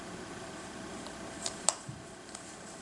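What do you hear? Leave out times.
Plastic pieces of a Crazy Radiolarian twisty puzzle clicking as its faces are turned by hand.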